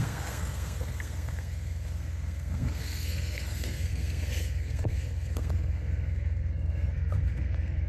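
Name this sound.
falling tree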